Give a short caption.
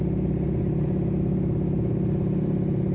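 The nine-cylinder Pratt & Whitney R-1340 Wasp radial engine of a North American Harvard running steadily in flight, heard loud from inside the cockpit.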